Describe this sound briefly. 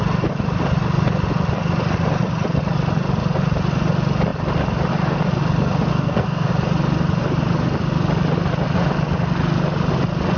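Royal Enfield Bullet 500's single-cylinder engine running at a steady cruise under the rider, its note holding even throughout.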